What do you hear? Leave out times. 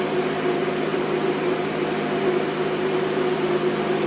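Diesel machinery running in a ship's engine room.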